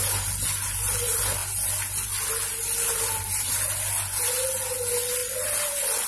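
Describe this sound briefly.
A plastic-gloved hand rubbing and mixing dry flour in a plastic bowl: soft scattered rubbing and light knocks over a steady low hum and hiss.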